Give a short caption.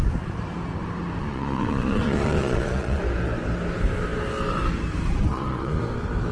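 Street traffic at a city intersection: a steady low engine hum.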